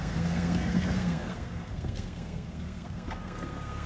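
Jeep engine running at low crawling speed as the vehicle climbs over rocks, its note briefly stronger for about a second near the start. A few sharp clicks and knocks, mostly near the end.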